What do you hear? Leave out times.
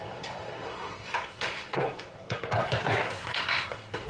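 Kitchen tap running into a steel sink while dishes are washed, with frequent clinks of steel plates and utensils.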